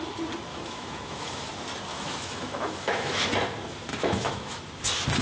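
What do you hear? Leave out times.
A thin 3003 aluminum sheet being worked through a hand-cranked bead roller.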